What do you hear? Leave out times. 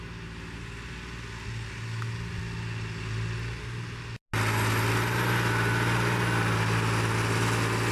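John Deere 8200T/8210T tracked tractors' six-cylinder diesel engines running steadily while pulling land levellers, in several spliced takes separated by brief silent gaps.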